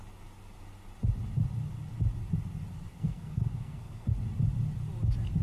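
Deep, low thumps at uneven intervals, about two a second, over a low rumble. They start about a second in, after a faint hum.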